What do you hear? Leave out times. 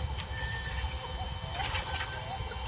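Small battery-powered motor of a Hensafe automatic coop door whining steadily as it winds the sliding door open.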